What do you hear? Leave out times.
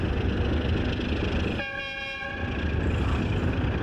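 Horn of a Romanian 060-DA diesel-electric locomotive sounding three blasts.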